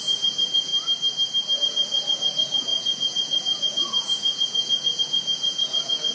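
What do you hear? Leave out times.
Nocturnal cicada singing: one steady, high-pitched tone pulsed rapidly and evenly, without a break.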